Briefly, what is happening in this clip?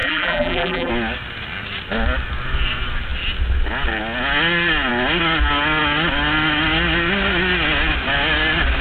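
KTM 105 two-stroke motocross engine revving hard, its pitch swinging up and down rapidly through throttle and gear changes.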